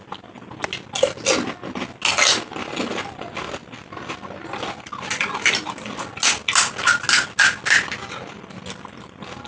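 Crisp pani puri shells crunching as they are cracked open and eaten: a few crackly crunches about one and a half seconds in, then a louder quick run of sharp crunches around six and a half to seven and a half seconds in.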